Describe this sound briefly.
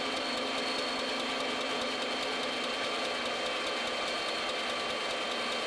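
Milling machine running steadily, its spinning cutter facing the top of a metal valve guide-cover held in the vise.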